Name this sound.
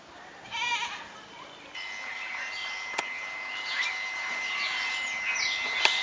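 birds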